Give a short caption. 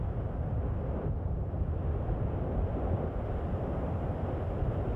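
Wind buffeting the microphone: a steady, loud, low rushing rumble with no distinct events.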